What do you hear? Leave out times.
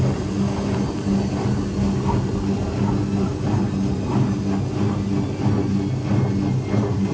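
Zanussi ZWT71401WA front-loading washing machine spinning a load of two soaked towels.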